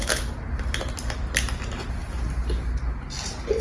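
Biting into a candy-coated pickle: the hard candy shell cracks in sharp crunches, a cluster right at the start and another single crunch about one and a half seconds in, with quieter chewing clicks between.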